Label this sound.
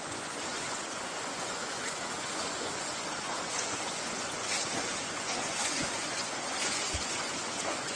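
stream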